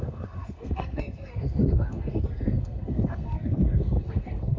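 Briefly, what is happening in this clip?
A horse cantering on sand arena footing, its hoofbeats a run of dull thuds.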